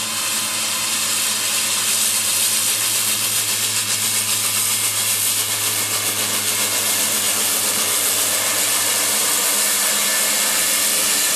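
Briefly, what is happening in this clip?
Tractor diesel engine under load driving a SIP triple mower combination, the spinning cutter units and engine making a steady machine hum.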